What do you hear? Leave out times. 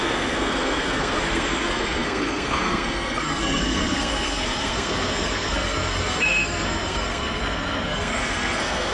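Steady machine noise from induction weld preheating equipment running in a workshop.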